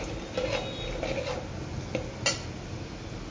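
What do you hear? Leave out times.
A flat metal spatula scrapes and stirs garlic, curry leaves and cumin-mustard seeds frying in oil in a metal pot, with the oil sizzling underneath. There are several sharp scrapes.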